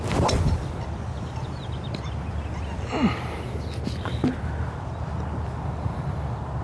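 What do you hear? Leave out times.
A TaylorMade SIM 3-wood striking a golf ball off the range turf.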